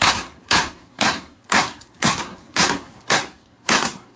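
A hammer striking the hard plastic body of a Dyson Ball vacuum cleaner again and again: about nine sharp knocks at a steady pace of roughly two a second.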